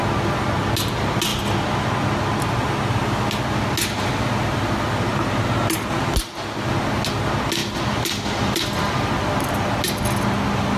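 Hammer blows on an old hub seal laid over a new one, driving the new seal into a bus's rear wheel hub by hand: about eleven sharp strikes, irregular at first and then about two a second for a few blows.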